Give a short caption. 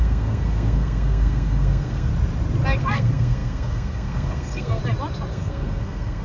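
Low rumble of an RV being driven up a ferry's loading ramp and onto the vehicle deck, heard from inside the cab.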